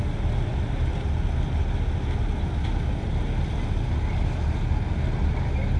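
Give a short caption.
Ship engines running at the berth: a steady, deep drone with a constant hum and no change in pitch or level.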